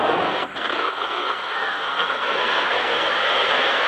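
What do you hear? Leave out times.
Airflow rushing over the microphone of a paraglider pilot's camera in flight: a steady hiss that drops away briefly a few times.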